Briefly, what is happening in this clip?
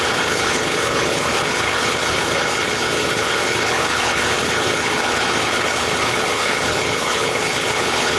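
Lawn mower engine running steadily at a constant speed, with no surges or misfires.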